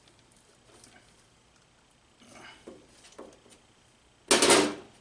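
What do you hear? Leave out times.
Hand crimpers closing insulated ring terminals onto wire leads, with small clicks and handling rustles.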